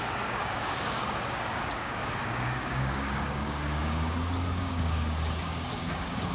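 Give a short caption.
Street traffic on a wet, slushy road: a steady hiss of tyres.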